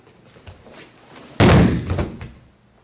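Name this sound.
body fall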